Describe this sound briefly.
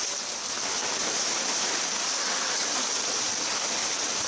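Hail and rain falling on a wet concrete floor: a steady, dense hiss of many small hits.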